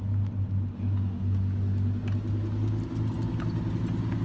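Twin-turbocharged Lamborghini Huracán's V10 idling with a steady, even note.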